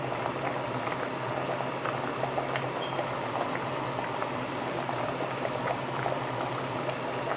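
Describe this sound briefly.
Pot of pinto beans with bacon bubbling steadily at a simmer as the beans cook down: a dense, even patter of small bubbles popping, with a steady low hum underneath.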